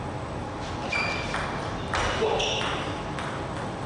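Table tennis rally: the ball clicking off bats and table several times, with a short high squeak about a second in. A louder burst follows just past halfway, over steady hall noise.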